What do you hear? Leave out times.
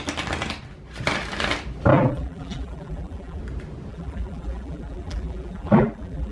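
Tarot and oracle card decks being handled and shuffled.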